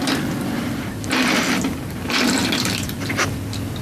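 Liquid pouring from a tipped container and splashing into a plastic bin bag in uneven gushes, loudest about two seconds in.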